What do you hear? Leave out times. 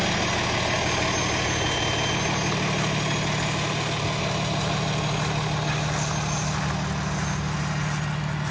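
Cummins ISX diesel engine of a 2013 Freightliner M2 dump truck idling steadily.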